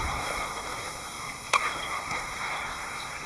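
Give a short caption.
A baitcasting reel's spool whirring as a cast is made, the whir falling in pitch as the spool slows.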